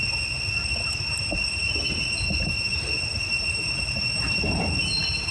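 Insects trilling steadily in high, unbroken tones over a low rumble, with a few faint soft knocks and rustles.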